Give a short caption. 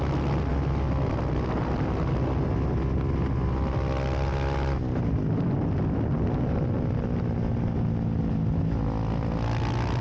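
Kramer 690 race bike's single-cylinder engine at racing revs, heard on board with wind rush.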